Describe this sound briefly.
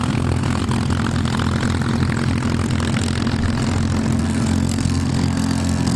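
P-51D Mustang warbirds taxiing, their V-12 Merlin piston engines running steadily at low power with the propellers turning.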